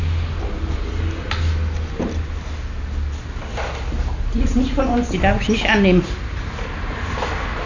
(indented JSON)
{
  "title": "refrath, dolmanstrasse, bauernmarkt",
  "description": "nachmittags in kleinem bauernamrkt an hauptverkehrsstrasse - kundengespräch\nsoundmap nrw - social ambiences - sound in public spaces - in & outdoor nearfield recordings",
  "latitude": "50.96",
  "longitude": "7.11",
  "altitude": "78",
  "timezone": "GMT+1"
}